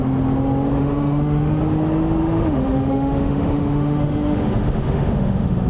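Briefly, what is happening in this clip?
Nissan GT-R's twin-turbo V6 heard from inside the cabin under hard track driving.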